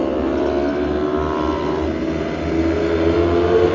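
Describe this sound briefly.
A field of micro midget race cars running laps on a dirt oval, several engines sounding at once.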